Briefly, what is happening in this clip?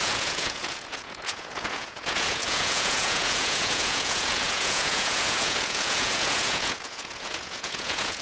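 Kayak paddle strokes splashing water, with wind buffeting the microphone.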